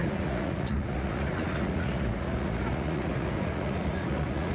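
Excavator's diesel engine and hydraulics running steadily, heard from inside the cab, with one sharp click about a second in.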